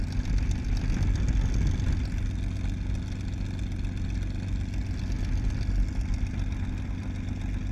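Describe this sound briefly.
The P-51D Mustang's Packard Merlin V-12 engine runs at a steady low taxiing power, with the propeller turning.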